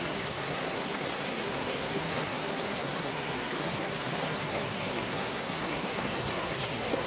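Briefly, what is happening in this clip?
Shallow rocky stream running over stones and small riffles, a steady, even rush of water.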